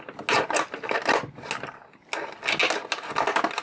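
Craft knife slicing along the edge of a plastic blister pack on its card backing: a run of short, sharp scratching clicks, with a brief pause about two seconds in.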